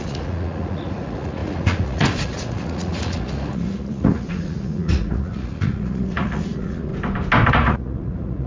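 Workshop handling noises: a few knocks and clatters of wood and tools as epoxy is brushed onto the laminations, the loudest a short clattering burst about seven and a half seconds in, over a steady low hum.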